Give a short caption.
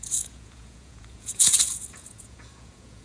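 Small plastic bottles and containers handled over a glass bowl: scattered light clicks and taps of plastic.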